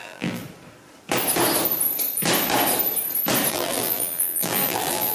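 Boxing gloves striking a hanging heavy bag in repeated jab-cross punches, with the thuds of squat-jump landings, a string of sharp impacts over a noisy gym background. The sound cuts off suddenly near the end.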